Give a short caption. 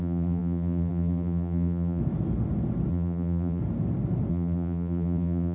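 Boeing 777-200's Pratt & Whitney PW4000 turbofan engines heard inside the cabin during the climb after takeoff: a loud, steady drone.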